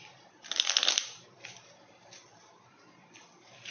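A deck of message cards riffled in one quick flurry about a second in, followed by a few light clicks and taps as a card is drawn and laid down on the table.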